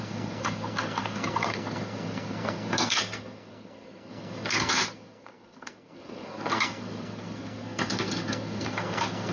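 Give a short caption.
Plastic toy garbage truck being pushed over a wooden floor and its parts worked by hand.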